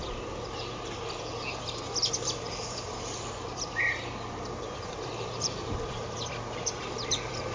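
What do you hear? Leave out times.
Sparrows chirping.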